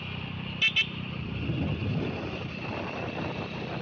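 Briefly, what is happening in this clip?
Motorcycle engines running on the move, swelling a couple of times as the throttle opens.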